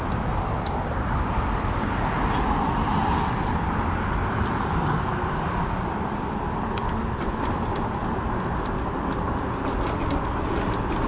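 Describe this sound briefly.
Steady ride noise from a fat-tire e-bike under way: wind rumbling on the microphone and tyre noise.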